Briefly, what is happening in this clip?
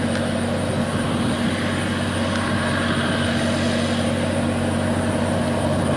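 Allis-Chalmers 8550 four-wheel-drive tractor's turbocharged 731 cubic inch diesel engine running steadily under load while it pulls a disk harrow. The sound grows gradually louder as the tractor comes closer.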